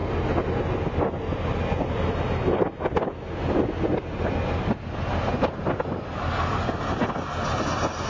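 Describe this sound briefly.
A heavy vehicle running with a continuous rumble, and frequent clanks and rattles throughout.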